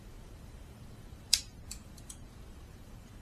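Side cutters snipping into the old laptop charging port: one sharp snip about a second in, followed by three lighter clicks.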